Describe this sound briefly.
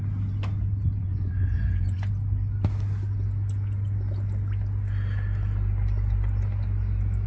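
Small drips, bubbles and light splashing of water in a pool as a Lego boat settles under the surface, over a steady low hum.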